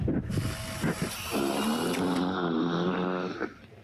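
A short call at the start, then a boy's low, drawn-out groan with a rasping edge, about two seconds long, beginning about one and a half seconds in.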